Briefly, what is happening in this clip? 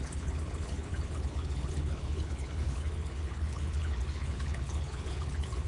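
Water steadily pouring and trickling into a garden pond, over a constant low rumble.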